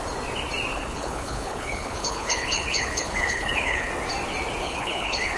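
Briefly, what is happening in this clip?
Songbirds chirping and singing over a steady background hiss. A fast, high trill repeats through most of it.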